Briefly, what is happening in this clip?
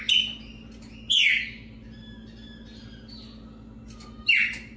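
Chopi blackbird (pássaro-preto) singing.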